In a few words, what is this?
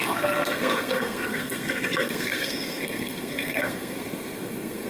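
liquid pouring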